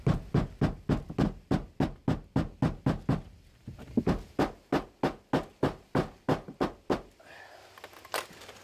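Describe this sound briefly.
Hammer beating the cut end of a stone-coated steel roof panel flat to crease it.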